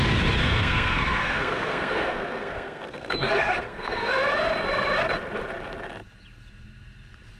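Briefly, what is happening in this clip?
Arrma Kraton RC truck's electric motor whining at high speed over grass during a speed run, with a heavy rush of wind and tyre noise.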